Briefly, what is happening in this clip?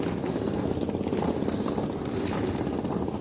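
Small boat engine running steadily, a continuous low drone with a fast, even pulse.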